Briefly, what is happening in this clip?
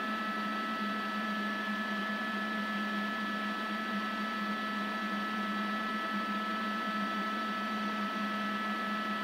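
Steady hum and high whine of a news helicopter, heard through its open microphone feed, with a constant hiss and no change throughout.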